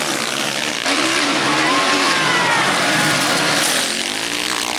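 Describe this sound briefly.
Motocross bike engines revving hard, their pitch rising and falling repeatedly as riders accelerate, let off and jump.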